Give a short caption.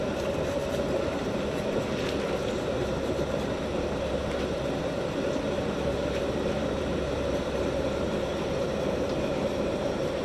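Steady, unchanging mechanical hum and hiss, with no let-up or change in pitch, like a vehicle or motor running continuously.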